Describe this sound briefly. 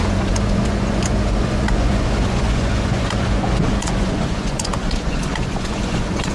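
Off-road 4x4 driven slowly over a rough, rutted dirt trail, heard from inside the cab.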